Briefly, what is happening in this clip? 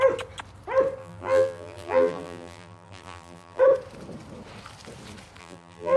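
Staghound–pit bull cross puppy barking in short, high yaps.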